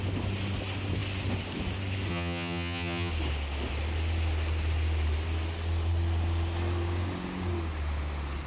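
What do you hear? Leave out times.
Motorboat engine running under way, its pitch dipping and rising several times as the throttle changes, over the rush of water and wind on the microphone.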